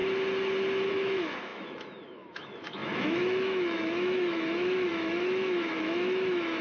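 Ryobi 40V brushless cordless leaf blower run in two bursts to blow out a dryer vent duct: a loud rush of air with a steady whine that rises as the motor spins up. It is cut back after about a second and a half, then comes on again about two and a half seconds in, the whine wavering up and down evenly until it cuts off near the end.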